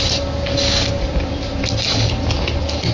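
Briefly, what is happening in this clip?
Silicone spatula pressing and smoothing soft, warm barfi topped with sliced almonds.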